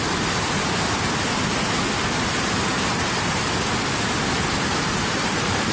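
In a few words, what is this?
noise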